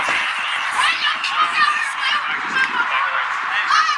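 Distant shouted voices calling out across an open field, short and broken, over a steady background hiss.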